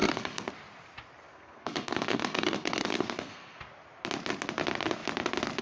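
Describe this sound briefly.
Daytime aerial fireworks bursting overhead.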